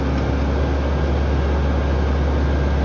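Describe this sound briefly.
Diesel engine of an International refuse truck running at the curb.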